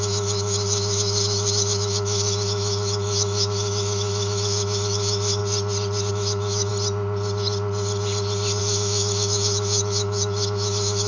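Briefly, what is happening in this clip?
Barn swallow nestlings giving rapid, high, continuous begging chatter as they are fed, with a few short pauses. Under it runs a steady electrical hum.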